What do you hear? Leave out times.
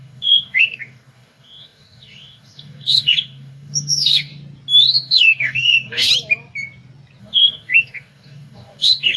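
Oriental magpie-robin singing energetically.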